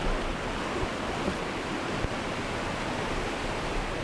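Steady rush of Dunn's River Falls, water cascading over rock.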